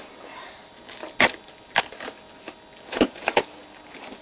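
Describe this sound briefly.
Sharp snaps and knocks from a taped cardboard box being forced open: about five loud cracks, with fainter clicks and rustles between them.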